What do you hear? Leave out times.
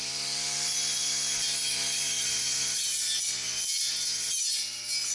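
Engine-powered brush cutter running at high speed while cutting grass, with a steady high hiss from the cutting. The engine note sags briefly several times as it takes load in the grass.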